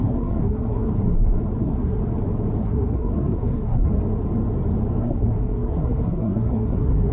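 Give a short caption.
Car driving, heard from inside the cabin: a steady low rumble of road and engine noise, with a few brief low thumps along the way.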